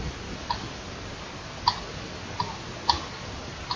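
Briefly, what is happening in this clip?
Computer mouse clicking, about nine short sharp clicks at irregular intervals, a couple of them in quick pairs.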